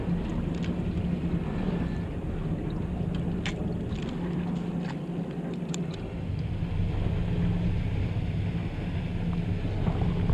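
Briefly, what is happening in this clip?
Fishing boat's engine running steadily with a low hum, under wind and water noise.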